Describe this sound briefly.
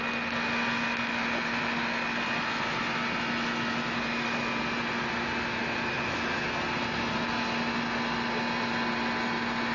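A steady machine hum with several even tones over a constant hiss, unchanging throughout.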